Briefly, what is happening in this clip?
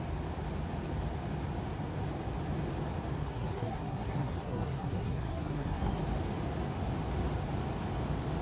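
Steady road and tyre noise with a low engine hum, heard from inside a moving car's cabin.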